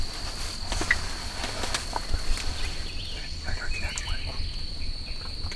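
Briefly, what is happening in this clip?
A steady, high-pitched insect drone over quiet woodland background.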